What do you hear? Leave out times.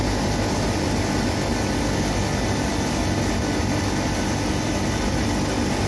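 Samsung split air conditioner's outdoor unit running, its compressor and condenser fan making a steady, unbroken hum.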